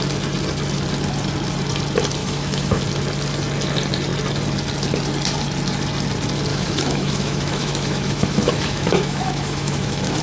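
Marinated fish pieces sizzling as they are laid by hand into hot oil and masala in a clay pot. A steady frying hiss runs throughout, with scattered pops and clicks; the sharpest is about eight and a half seconds in.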